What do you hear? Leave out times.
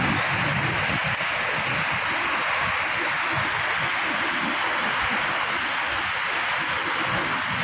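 Steady rush of shallow water running over a sloping concrete canal apron.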